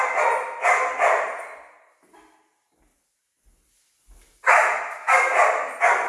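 A dog barking repeatedly: a run of about five barks, a pause of nearly three seconds, then another run of about five.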